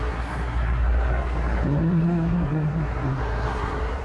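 Steady low rumble of street traffic, with a short, level pitched drone about halfway through that lasts roughly a second.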